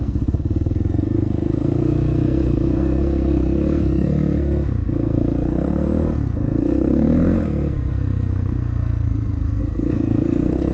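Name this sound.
dirt bike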